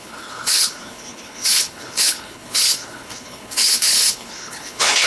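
Aerosol spray can hissing in short squirts into a drill press head, about six bursts with a longer double squirt about four seconds in.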